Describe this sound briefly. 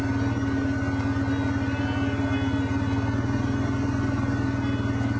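An engine running at a steady speed, with an even, unchanging firing pulse and no revving.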